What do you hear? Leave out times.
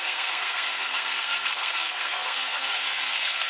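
Pressure washer gun spraying water onto a screen-printing screen to wash out the emulsion stencil: a loud steady hiss of spray over the hum of the pump motor.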